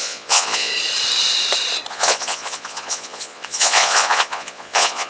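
Hard plastic lures and their treble hooks clicking and rattling against a plastic tackle box as lures are handled and one is picked out, in scattered sharp clicks. A thin high steady tone sounds for about a second and a half just after the start.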